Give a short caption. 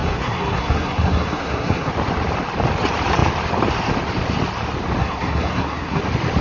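Wind rushing over the microphone of a camera moving through city street traffic, over a steady rumble of traffic noise.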